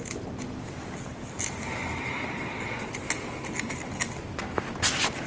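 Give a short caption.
Budgerigar chewing and shredding a strip of balsa wood with its beak.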